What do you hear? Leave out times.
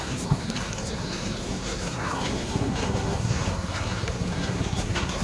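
Footsteps on a dirt path as someone walks with the camera, with indistinct chatter of tourists around.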